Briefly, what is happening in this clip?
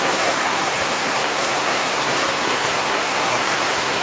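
Steady rushing of flowing stream water, even and unbroken throughout.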